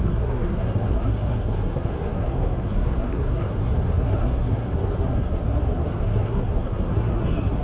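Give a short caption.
Claas combine harvester running.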